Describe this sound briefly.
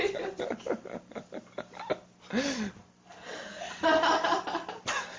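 People laughing excitedly in short, breathy bursts, with a few brief exclamations.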